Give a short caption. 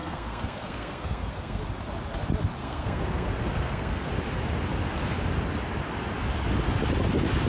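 Ocean waves surging and breaking against a rocky cliff, with wind buffeting the microphone.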